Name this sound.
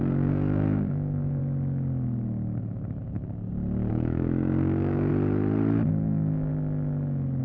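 motorcycle engine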